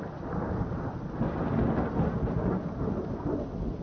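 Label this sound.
rumble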